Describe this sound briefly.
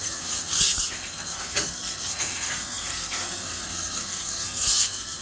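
Sliced vegetables sautéing over a low flame in a stainless steel pan: a steady sizzle.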